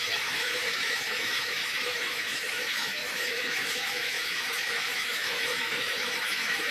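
Carrot strips simmering in sweet and sour sauce in a frying pan on a gas stove: a steady hiss with a faint steady hum.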